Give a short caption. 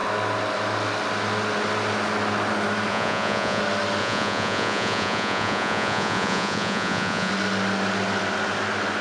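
New Holland tractor engine running steadily under load, growing louder as it approaches.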